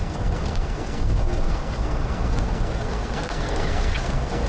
Heraklion, Downtown, Ekteleseos Martiron square - piegons/tourists
a few tourists and locals were siting on a low wall, waiting for their kids to get tired chasing a numerous flock of pigeons. the birds moving around, flapping their wings, city ambience